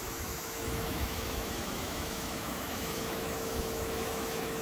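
Pressure washer spraying a jet of water onto a car's side panels: a steady hiss of spray with a steady hum underneath.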